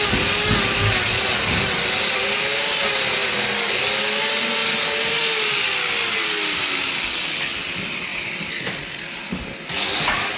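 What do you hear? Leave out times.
Electric angle grinder with a hoof-trimming disc cutting a cow's hoof: the motor's whine dips in pitch and recovers each time the disc bites into the horn.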